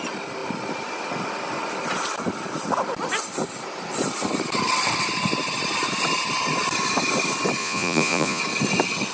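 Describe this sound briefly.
Bandsaw running and cutting through thick timber along a curved line.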